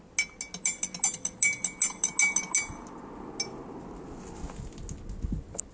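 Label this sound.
spoon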